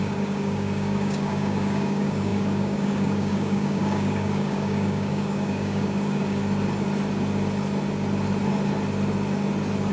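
A steady low mechanical hum, with a lower part that swells and fades evenly, somewhat under twice a second.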